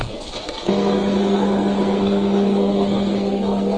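A brief knock at the start, then a steady low hum that begins about a second in and holds one pitch. It is the audio of a TV news clip starting to play, heard through computer speakers.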